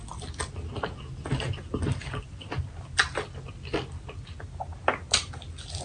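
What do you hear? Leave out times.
Close-miked eating: a person chewing and biting into chili cheese hot dogs, with irregular crisp crunches.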